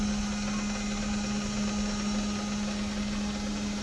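Stepper motors of a Sainsmart Genmitsu 4040 Pro CNC router driving the gantry toward its home position at constant speed, a steady low hum with motion noise.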